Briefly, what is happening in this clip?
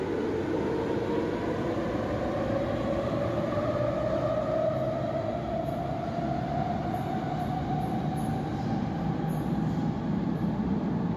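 Athens Metro Line 2 train at the platform with a steady electrical hum.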